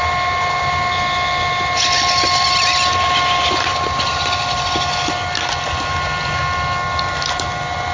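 Sony Aibo ERS-111 robot dog's leg joint motors and gears running as it moves from standing down to sitting, with a burst of motor noise in the middle and a few sharp clicks of its joints and feet.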